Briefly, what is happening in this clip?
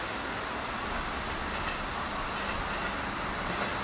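JR West electric commuter trains, a 223-series special rapid among them, running past on the four-track line: a loud, steady rumble of wheels and motors on the rails.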